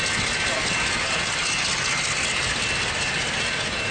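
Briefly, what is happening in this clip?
Slow-moving diesel freight train rumbling along the track.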